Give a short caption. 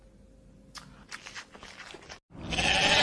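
Soft regular pulses.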